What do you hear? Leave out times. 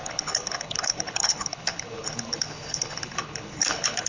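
Light, irregular metal clicks and taps from a spark plug socket and extension turned by hand, backing a spark plug out of a Toyota 1ZZ-FE engine's cylinder head.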